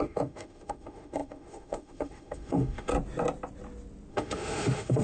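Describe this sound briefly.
Hands handling small wooden pieces and screws on a workbench.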